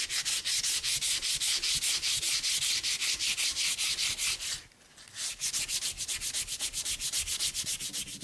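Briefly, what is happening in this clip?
Sandpaper worked by hand over hardened auto body filler on a cast-iron lathe bed: fast, rhythmic back-and-forth rasping strokes in three runs with short pauses.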